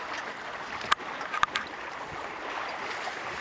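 Water rushing and lapping along the hull of a sailboat under way, a steady splashing hiss with a few short sharp knocks about one and one and a half seconds in.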